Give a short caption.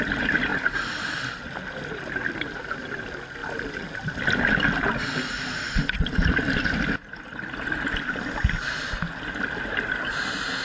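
Scuba diver breathing through a regulator underwater.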